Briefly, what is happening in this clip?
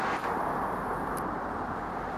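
Slow Union Pacific freight train rolling past below with a steady rumble, mixed with road traffic noise.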